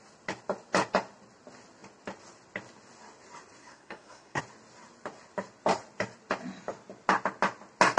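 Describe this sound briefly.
Wooden slotted spatula knocking and scraping against a non-stick kadai while a thick masala is stirred.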